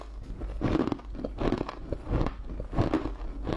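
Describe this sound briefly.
A person biting and chewing a crunchy, powder-coated green snack stick, close to a clip-on microphone.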